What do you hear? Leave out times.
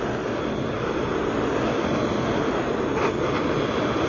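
Handheld gas torch burning with a steady rushing flame as it scorches the face of a log-slice coaster.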